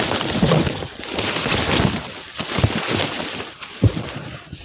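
Dry reed stalks rustling and crackling as they are grabbed and bent aside by hand, with a sharp crack about four seconds in.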